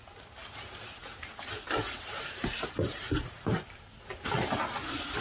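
Denim clothes being handled and unfolded over an open cardboard box: a few short rustles and soft taps, scattered from about two seconds in.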